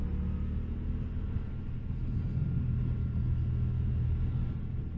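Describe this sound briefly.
Yamaha MT-series motorcycle engine running under way.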